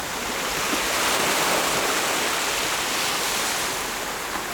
Shimen, New Taipei City - The sound of the waves
25 June, 15:21